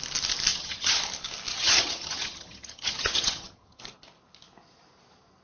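Foil wrapper of a Donruss Soccer hobby card pack crinkling as it is torn open, a dense rustle lasting about four seconds. A few faint clicks follow before it goes quiet.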